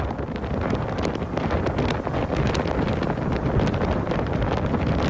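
Storm-force wind blasting straight across a phone microphone: a loud, continuous rumbling rush with constant crackle as the gusts hit the mic.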